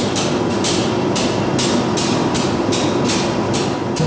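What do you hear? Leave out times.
Subway train standing at the platform.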